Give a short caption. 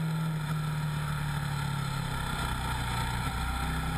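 Buell 1125R's 1125 cc V-twin engine pulling hard at track speed. Its pitch holds mostly steady.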